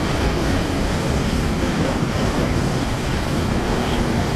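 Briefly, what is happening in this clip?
Heavy wind rush over the microphone of a BMW S1000RR at speed. Its inline-four engine holds a steady note underneath.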